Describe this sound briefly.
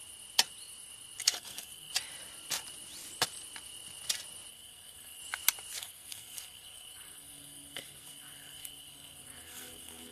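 A shovel digging into hard ground.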